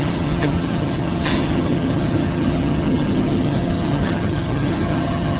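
Tunnel washer loading lift and the machinery around it running with a steady hum carrying two steady low tones, as the hopper of linen is raised. A single sharp click about one and a half seconds in.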